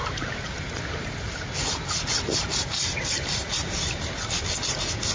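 Large knife blade scraping the scales off a big fish, a quick run of short rasping strokes, several a second, starting about one and a half seconds in.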